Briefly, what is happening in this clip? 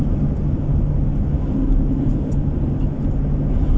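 Car cruising at a steady speed, heard from inside the cabin: an even low rumble of road and engine noise with a faint steady drone.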